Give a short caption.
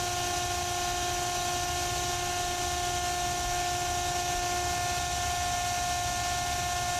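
PHI tube bender running under power: a steady machine hum with several steady whining tones over a low rumble.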